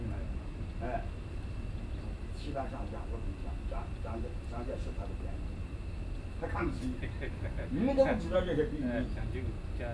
Taipei Botanical Garden, Taiwan - Chat between elderly
Chat between elderly, Sony PCM D50 + Soundman OKM II